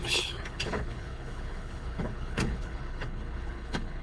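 Steady low hum inside a car cabin, with a few short knocks and rustles as the handheld camera is jostled about.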